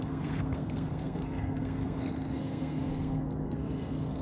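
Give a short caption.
Electric bow-mounted trolling motor humming steadily at one pitch.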